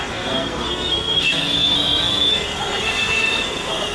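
Indistinct voices on a busy street with traffic noise and a few thin, steady high tones in the background. There is a single sharp click about one and a half seconds in.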